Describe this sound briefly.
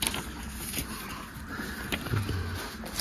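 Scattered light clicks and taps from handling a gift and its packaging.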